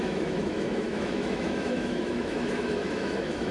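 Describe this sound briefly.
Freight cars of a long train, tank cars and autoracks, rolling past close by. Their steel wheels make a steady loud rumble and rattle on the rails, with a steady hum running through it.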